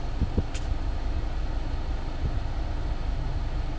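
Steady low vehicle rumble, with a couple of faint clicks about half a second in.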